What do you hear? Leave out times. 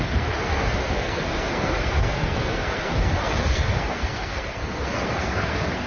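Shallow seawater washing steadily over a flat rock shelf at low tide.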